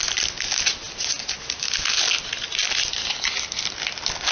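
Wrapping paper crinkling and tearing in quick, irregular crackles as a small wrapped gift is opened by hand.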